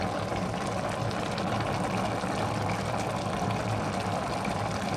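A pot of cabbage, potatoes and pork simmering on the hob, bubbling with a steady low hum underneath.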